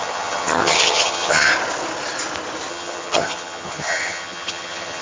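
A few scattered knocks and light clatter of a corrugated metal roofing sheet being shifted into place over a stack of sawn boards, with a sharp knock about a second in and another past the halfway point.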